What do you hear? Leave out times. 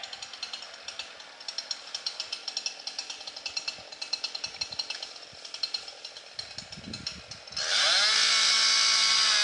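Chainsaw idling with a rapid rattle.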